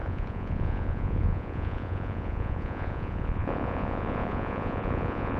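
Wind rushing over the microphone of a moving bicycle's camera, with the rumble of the bike rolling along the road. The noise turns brighter and fuller a little past halfway.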